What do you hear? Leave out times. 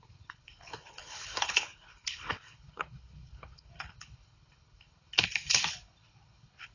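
Irregular crackling, snapping and crunching of twigs and dry vegetation as an Asian elephant feeds.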